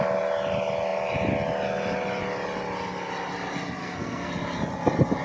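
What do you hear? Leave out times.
Stearman biplane's engine running as the plane flies past.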